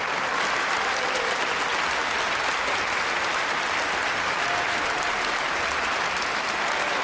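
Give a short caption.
Audience applauding.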